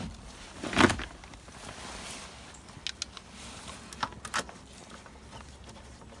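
Small metal clinks and jingles of steel wheel bolts and a socket handled and started into a car's wheel hub by hand, with a scuff about a second in and a sharp metallic clink about four seconds in.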